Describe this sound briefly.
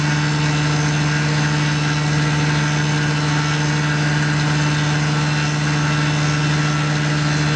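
Tormach PCNC 1100 CNC mill's spindle running as an end mill cuts a metal workpiece: a steady machine whine mixed with cutting noise.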